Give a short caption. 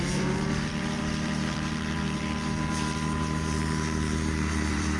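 Rotax 582 two-stroke twin engine and pusher propeller of a Carrera 180 ultralight running steadily.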